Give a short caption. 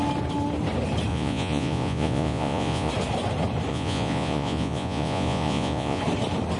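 Indian Railways express passenger train running at speed, heard from an open coach doorway: a steady rush of wheels on the rails and wind with a rattling clatter.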